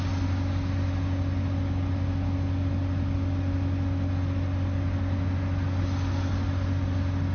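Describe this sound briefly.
Interior of a single-deck bus cruising at steady speed: a constant low drone from the drivetrain and road, heard through the cabin.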